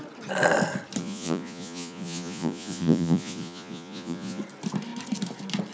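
Shih Tzu panting close by, with many small sharp clicks and a short rushing burst about half a second in.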